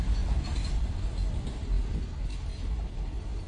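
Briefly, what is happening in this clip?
Empty BCN covered freight wagons rolling past, their wheels clattering over the rail joints.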